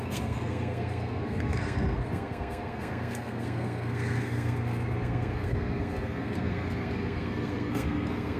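A steady low motor rumble with a few faint ticks.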